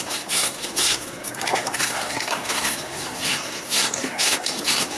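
A knife scraping the scales off a whole fish held on a rough stone, in a run of short rasping strokes, some louder than others and unevenly spaced, slackening for a moment mid-way.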